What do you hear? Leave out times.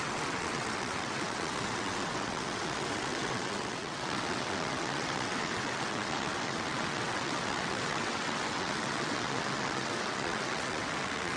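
Rain-swollen floodwater pouring over a lake spillway: a steady rush of churning, white-capped water.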